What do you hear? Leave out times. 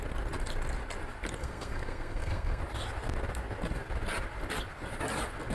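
Close-up eating sounds: chewing with the mouth closed, with many small clicks and smacks, and fingers gathering rice across a wooden tray. A steady rumble of rain sounds underneath.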